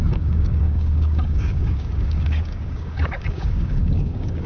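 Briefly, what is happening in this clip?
Vehicle engine running with a steady low drone while driving, heard from inside the cab, with scattered short knocks and rattles.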